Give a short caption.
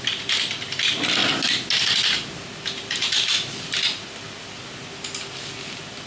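Typing on a computer keyboard.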